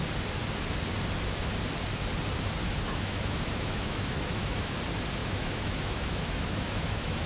Soundscapes > Indoors
Subject : Recording the wooden floor from under it. Cats living there. Date YMD : 2025 October 31 early morning 06h16 Location : Albi 81000 Tarn Occitanie France. Hardware : Two DJI mic 3 set on the screws of the wooden beams in my basement. Set about 2m appart. Weather : Processing : Trimmed and normalised in Audacity. Notes : There's a vent/opening to the basement, you can hear cars from that way and binmen towards the end. No insulation, there's only the wooden planks between the mic and the other room.